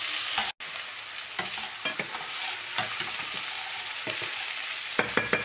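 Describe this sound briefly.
Small minced-meat meatballs and onion sizzling in oil in a Teflon frying pan, stirred with a wooden spoon that knocks and scrapes against the pan.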